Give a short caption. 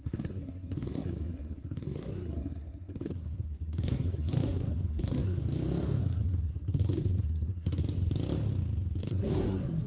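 Kawasaki KLX110R's small air-cooled single-cylinder four-stroke running through a Yoshimura full exhaust.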